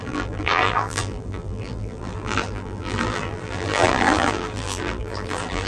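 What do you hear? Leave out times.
Eating at a table: utensils clinking and scraping against dishes.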